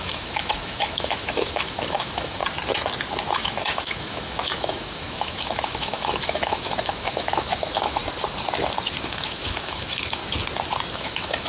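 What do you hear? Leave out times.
Dog eating soup from a bowl.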